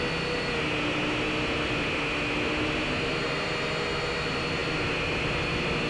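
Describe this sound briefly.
SYMA X5HC-1 quadcopter's small electric motors and propellers whining steadily, heard close up from the drone's own camera. The pitch wavers up and down as the motors change speed to hold the drone in flight.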